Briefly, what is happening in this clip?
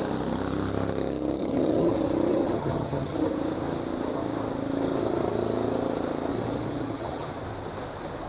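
A motorcycle passing along a wet road.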